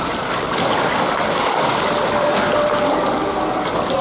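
Water splashing and lapping as bottlenose dolphins swim at the surface of a pool, with a few sharper splashes, the loudest a little under two seconds in.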